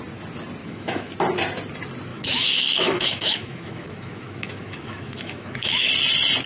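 Small metal parts of a fluid head being handled and fitted by hand, with a screw worked into the handwheel with a hand tool: a few light clicks, then two harsh, noisy bursts of about a second each.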